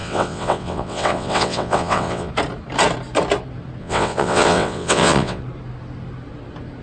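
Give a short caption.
Paper sheets handled and slid into a printer's paper tray, with irregular rustles and the clicks and knocks of the plastic tray.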